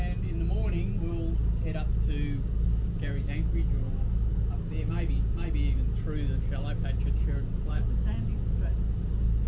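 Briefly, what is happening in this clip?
Steady low drone of the catamaran's engine running under way, with people talking over it.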